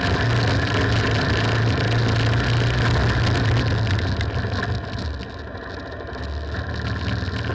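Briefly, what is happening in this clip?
Off-road motorcycle engine running under throttle, heard up close from the bike.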